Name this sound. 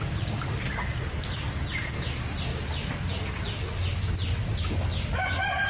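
rooster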